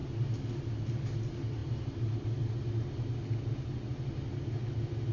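Steady low background hum with no change or distinct events.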